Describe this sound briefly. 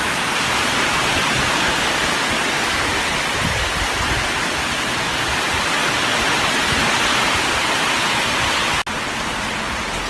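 Heavy rain pouring down, a steady hiss.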